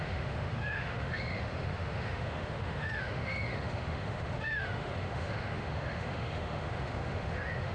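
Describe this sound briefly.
Many short bird calls, repeated throughout, over a steady low rumble.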